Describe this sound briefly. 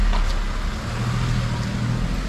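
Street traffic noise: car engines running.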